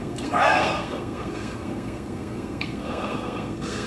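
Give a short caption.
A man breathing hard through the burn of Carolina Reaper chili heat.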